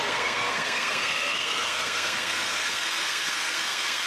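Metal lathe spindle speeding up to 2000 rpm: a whine rising in pitch for about the first two seconds, then running steady over a constant hiss.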